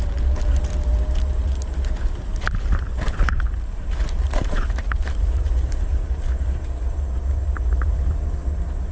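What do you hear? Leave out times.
Segway Ninebot ES1 electric kick scooter riding on asphalt, with wind rumbling on the microphone as the loudest sound.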